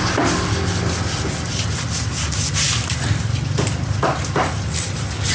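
Knife blade scraping the scales off a large milkfish on a wooden chopping block, a series of short, irregular scraping strokes. A steady low hum runs underneath.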